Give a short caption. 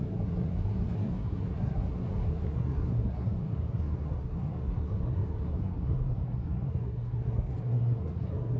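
Tuned VW Golf 7.5 R's turbocharged 2.0-litre four-cylinder engine running hard on track, over a steady low rumble. Its pitch climbs again and again as it accelerates through the gears.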